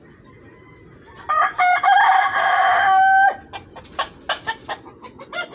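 A rooster crows once, a loud call of about two seconds starting about a second in. It is followed by clucking in short, quick notes from a mixed flock of Rhode Island Red, Black Australorp and Brahma chickens.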